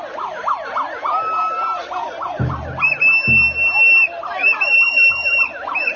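Several women ululating, rapid warbling high trills overlapping one another, with a shrill whistle sounding in repeated blasts of about a second each from about two and a half seconds in.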